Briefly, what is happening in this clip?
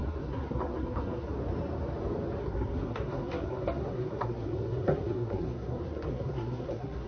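Escalator running under a rider: a steady low mechanical rumble with scattered light clicks.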